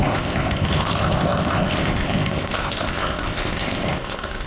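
Just-boiled water pouring from a stainless-steel kettle into a large bowl, a steady splashing pour that fades toward the end, with a single clunk just after it starts.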